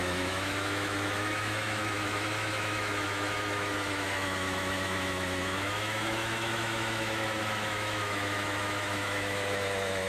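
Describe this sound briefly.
A Simson Star moped's small single-cylinder two-stroke engine is held at high revs as its rear wheel spins in a burnout.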